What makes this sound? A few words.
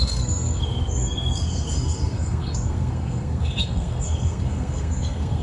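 birds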